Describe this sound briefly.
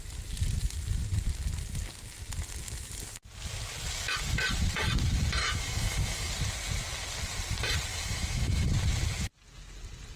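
Diced vegetables and ground meat sizzling in a large shallow steel pan over a wood fire, with runs of sharp clicks and scrapes from a spatula stirring against the metal. The sizzle cuts off abruptly several times where the footage is edited.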